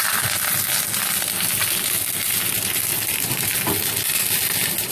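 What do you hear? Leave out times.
Pieces of milkfish sizzling and crackling in hot oil in a frying pan as a spatula lifts them out.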